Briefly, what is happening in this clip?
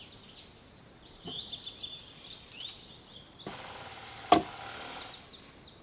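Small birds singing in short bursts of high chirps and trills.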